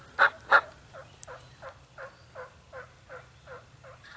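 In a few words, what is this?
turkey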